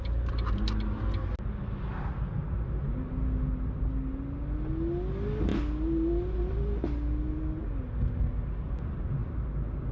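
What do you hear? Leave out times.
Car engine accelerating.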